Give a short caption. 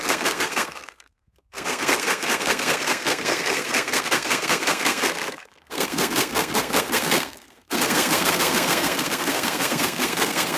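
Plastic jug filled with rocks being shaken hard.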